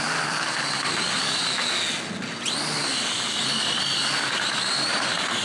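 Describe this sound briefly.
Small toy quadcopter's electric motors and propellers running with a high whine and hiss.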